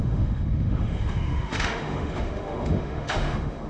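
Electric stair-climbing hand truck loaded with a washing machine, its motor running with a faint whine as it starts down the first step, with two harsh clunks about a second and a half apart over a steady low rumble.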